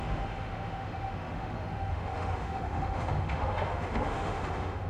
berlin: kiehlufer - A100 - bauabschnitt 16 / federal motorway 100 - construction section 16: treatment company to manage secondary raw materials
excavator with clamshell attachment sorting scrap
the motorway will pass the east side of this territory
the federal motorway 100 connects now the districts berlin mitte, charlottenburg-wilmersdorf, tempelhof-schöneberg and neukölln. the new section 16 shall link interchange neukölln with treptow and later with friedrichshain (section 17). the widening began in 2013 (originally planned for 2011) and shall be finished in 2017.
sonic exploration of areas affected by the planned federal motorway a100, berlin.
february 2014
Berlin, Germany, 18 February 2014, ~14:00